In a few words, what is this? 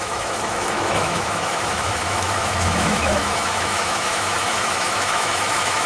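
boiling sauce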